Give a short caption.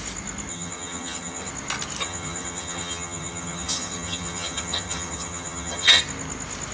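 A cricket trilling steadily, high and evenly pulsing, over small clicks and scrapes of a knife cutting meat from a pig's head.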